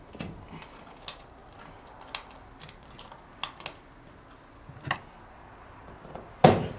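Scattered clicks and knocks from hands fitting a power-cord wire onto a clothes dryer's terminal block, with a sharp knock right at the start and the loudest knock about six and a half seconds in, over a steady background hiss.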